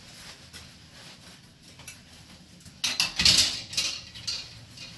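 Stiff jacquard gown fabric rustling as the dress is handled and held up, with a louder burst of rustling and a few knocks about three seconds in.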